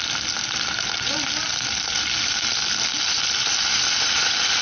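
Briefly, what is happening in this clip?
Food frying in a hot pan.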